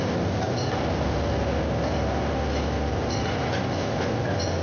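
Open-air zoo ride-on train running along, its motor giving a steady low drone, with faint clicks and rattles from the passenger cars.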